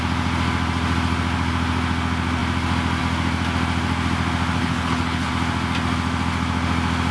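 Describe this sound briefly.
Engine of a tracked armoured bridge-laying vehicle running steadily at a low, even pitch.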